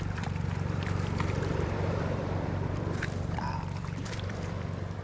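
Steady low drone of a distant boat engine, fading away in the last second or two, with scattered light clicks.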